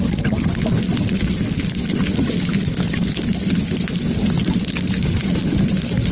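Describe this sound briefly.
Muffled underwater ambience picked up by a submerged camera over a coral reef: a steady low rumble of moving water, with scattered faint clicks.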